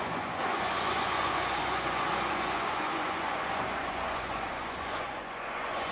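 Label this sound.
traffic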